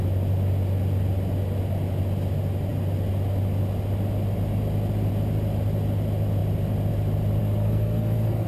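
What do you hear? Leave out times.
Piper Warrior II's four-cylinder Lycoming O-320 engine and propeller running steadily in flight, a loud, even drone heard from inside the cabin.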